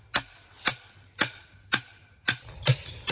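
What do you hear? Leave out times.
Hammer striking a steel gate hinge pin, driving it into a new wooden gatepost.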